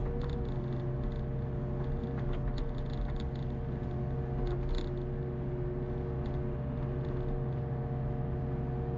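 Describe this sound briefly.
Hitachi ZX48U mini excavator's diesel engine running steadily under digging load, with hydraulic whine that shifts slightly in pitch as the boom and bucket work. A few short clicks and scrapes come from the bucket working the wet mud.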